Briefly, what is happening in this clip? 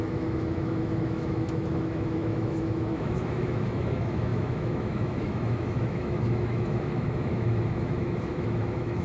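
Airliner cabin noise by the wing: the jet engines idling with a steady hum over a constant rush of air.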